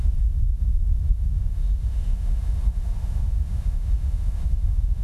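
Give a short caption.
A steady low rumble with faint, scattered bird calls in the distance.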